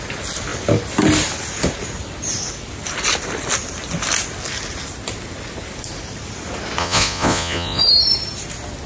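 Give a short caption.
Scattered knocks and rustles from handling material.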